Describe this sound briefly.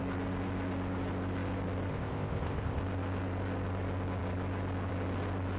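Tracked drilling rig running under load while drilling through a buried boulder: a loud, steady engine and drill drone with a deep hum that holds unchanged throughout.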